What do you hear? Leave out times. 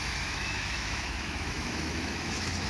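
Road traffic moving over a railway level crossing as the barriers lift: cars, trucks, a bus and motorcycles pass in swells of engine and tyre noise.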